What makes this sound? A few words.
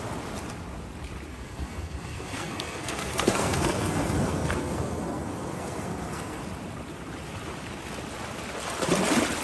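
sea waves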